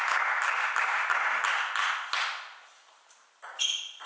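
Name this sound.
applause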